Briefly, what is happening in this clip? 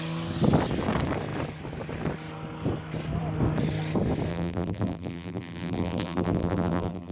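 Single-engine propeller aircraft's piston engine running with a steady drone.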